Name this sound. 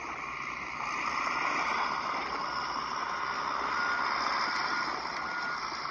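bulldozer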